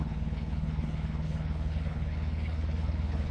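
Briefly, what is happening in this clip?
IHI 9VX-3 mini excavator's diesel engine running steadily while the machine grades dirt and tracks, its level swelling slightly a few times as the load changes.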